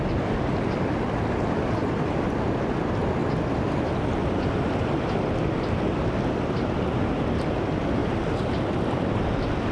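Fast-flowing mountain river rushing over shallow riffles: a steady, loud wash of water.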